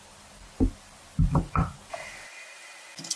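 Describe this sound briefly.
A dark chocolate bar being broken up.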